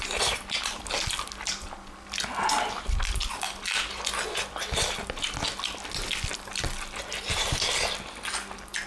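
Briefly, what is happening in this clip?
Two people chewing and biting on rice and curried meat eaten by hand, with wet mouth smacks and small clicks close to the microphone.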